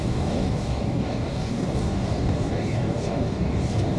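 Steady low rumble of a shuttle bus on the move, engine and tyres on the road, heard from inside the passenger cabin.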